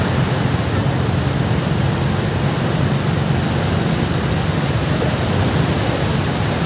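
Small waves washing in at the shoreline, a steady rushing noise.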